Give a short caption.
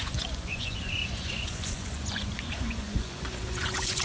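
Outdoor ambience at a rice-field pond.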